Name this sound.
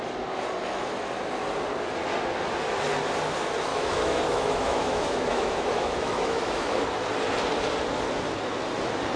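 race car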